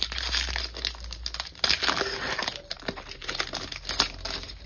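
Foil wrapper of a Magic: The Gathering Zendikar Rising draft booster pack being torn open and crinkled by hand: a dense run of crackling with sharper rips about two seconds in and again near the end.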